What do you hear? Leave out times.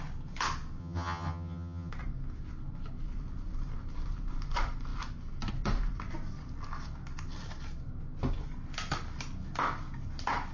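Packaging of a sealed trading-card box being handled and opened: a string of sharp clicks and snaps with plastic crinkling, five quick snaps in a row early on and further clusters later.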